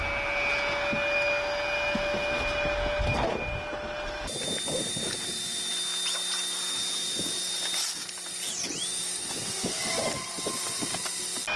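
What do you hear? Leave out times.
An OutdoorMaster 'The Shark' electric SUP air pump being started: a few short beeps and handling knocks.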